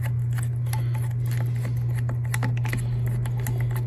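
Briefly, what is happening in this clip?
Screwdriver turning out a screw on the float switch of a Zoeller M53 sump pump: many small, scattered metal clicks and scrapes over a steady low hum.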